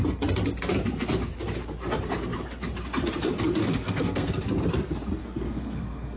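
Puppies' paws and claws pattering and scrabbling on wooden deck boards as they chase and play-fight, in quick irregular clicks and scuffles. The clicking stops about five seconds in, leaving a steady low rumble.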